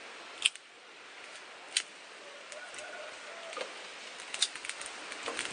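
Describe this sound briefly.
Knife cutting sugar cane by hand.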